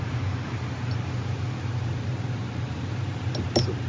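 Steady low background hum, with a few light clicks near the end as the parts of a field-stripped pistol are handled in its case.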